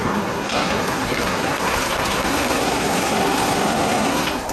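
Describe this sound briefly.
A car running as it approaches and pulls in, growing gradually louder.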